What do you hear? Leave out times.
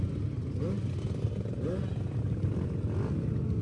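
Modified Honda Vario drag scooter's single-cylinder engine running through an aftermarket slip-on exhaust.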